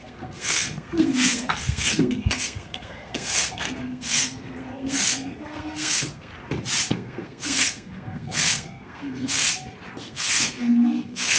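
Short straw hand broom sweeping a tiled floor, a dry swish with each stroke, a little more than one stroke a second.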